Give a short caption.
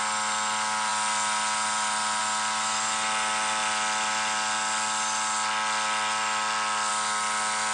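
Frontier OS27 bandsaw sawmill's small gas engine running steadily under load as the band blade cuts through a white pine cant.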